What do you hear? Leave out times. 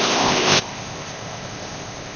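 Muddy flash-flood water rushing and churning in a steady, loud rush.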